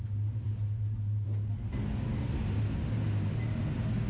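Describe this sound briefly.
Side-by-side UTV engine running steadily at low speed, a low drone.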